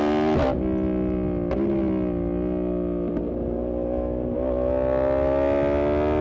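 Yamaha YZF-R1's crossplane inline-four running through a Spark titanium exhaust, recorded onboard while riding. The engine note is held fairly steady at speed, dipping briefly in pitch a few times. It starts abruptly.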